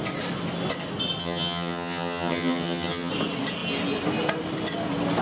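Street-food stall noise: a metal spatula clicking and scraping irregularly on a large iron griddle (tawa) while frying masala, over a steady background hum of traffic and voices.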